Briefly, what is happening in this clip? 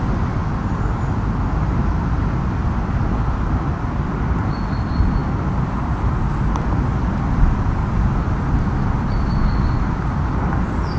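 Steady rain hiss over a low rumble, with short high bird chirps now and then.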